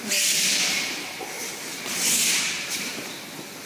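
Two sharp hissing swishes about two seconds apart, each fading over about half a second, made by an aikido teacher's pivoting body turn; the first is the louder.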